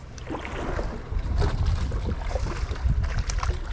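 Wind buffeting the microphone over water sloshing against a boat's hull, with short splashes from a hooked roosterfish thrashing at the surface beside the boat.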